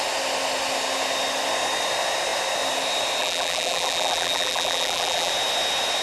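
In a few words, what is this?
router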